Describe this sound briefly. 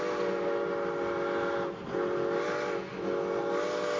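Norfolk & Western M-class 4-8-0 #475 steam locomotive approaching under power, its exhaust chuffing and growing louder.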